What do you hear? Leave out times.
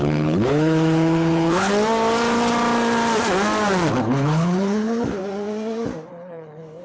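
Ford Fiesta WRC's turbocharged 1.6-litre four-cylinder engine idling steadily.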